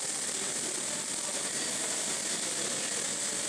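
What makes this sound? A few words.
welding workshop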